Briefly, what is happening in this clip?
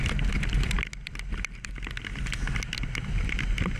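Yamaha Royal Star V4 cruiser motorcycle running at road speed, a low engine and road rumble under wind rush on the microphone. Many sharp ticks throughout are raindrops striking the camera.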